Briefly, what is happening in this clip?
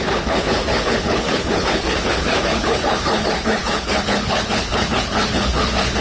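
SLM H 2/3 rack steam locomotive working hard uphill, pushing its carriage.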